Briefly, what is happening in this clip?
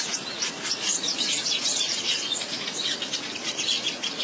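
Weaver birds chattering and chirping in dense, overlapping short calls, as at a nesting colony.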